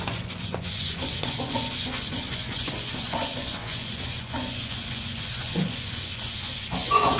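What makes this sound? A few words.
sandpaper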